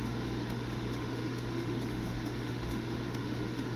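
Air fryer running, its fan blowing steadily with a low hum.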